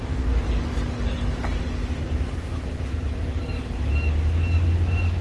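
Steady low rumble of street traffic, with a heavy vehicle's engine running close by. From about three and a half seconds in, a faint high chirp repeats roughly twice a second.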